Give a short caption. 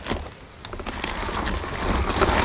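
Radio-controlled rock crawler driving over loose stones and dry leaves: a dense, uneven run of clattering knocks and crunches as its tyres and chassis climb the rocks, heard from a camera mounted on the crawler's body.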